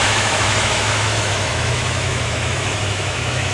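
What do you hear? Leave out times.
Vehicles driving slowly along a snow-covered road: a steady low engine hum under an even hiss.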